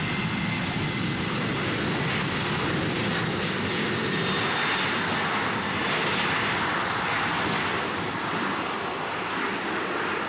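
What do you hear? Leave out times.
Jet airliners taking off at full thrust. First an Airbus A320 runs loud as it lifts off.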